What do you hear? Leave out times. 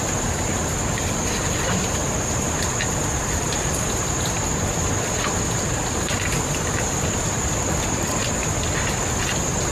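Steady high-pitched insect trill, cricket-like, over a constant background hiss. A few faint clicks and taps are scattered through it.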